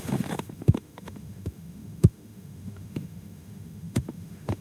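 Handling noise from a phone being picked up and moved: a short rustle at the start, then a few dull thumps and knocks against its body, the loudest about two seconds in.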